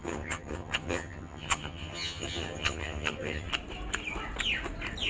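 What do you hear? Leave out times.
Fingers squishing and mixing wet soaked rice on a steel plate.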